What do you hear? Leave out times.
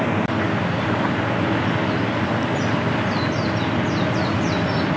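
Steady outdoor background rumble and hiss.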